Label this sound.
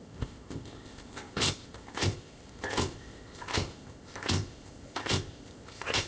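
trading cards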